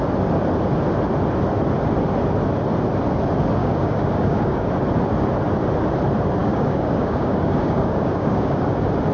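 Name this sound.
river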